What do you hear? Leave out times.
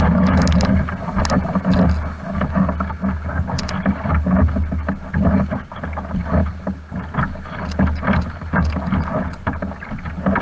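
Small waves lapping and splashing against the hull of a Pro Boat Blackjack 42 RC boat sitting in the shallows, a stream of small irregular splashes and knocks.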